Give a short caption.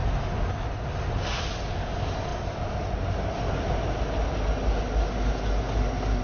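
Double-stack intermodal container train rolling by, its steel wheels clattering and briefly squealing on the rail.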